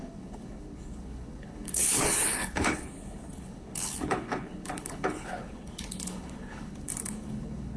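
A thick plastic zip tie being cinched tight around a motor cable. About one and a half seconds in there is a loud rasp as the tie is pulled through its lock, then a sharp click, then a string of irregular small clicks and ticks as it is worked tighter and handled.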